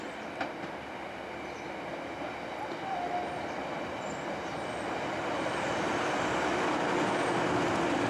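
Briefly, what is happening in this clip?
Class 150 Sprinter diesel multiple unit approaching, the noise of its underfloor diesel engines and wheels on the rails growing steadily louder as it nears.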